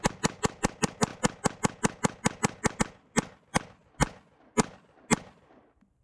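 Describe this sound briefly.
AR-15-style .223 rifle fitted with an aluminum muzzle brake firing a long string of shots. A few spaced shots open.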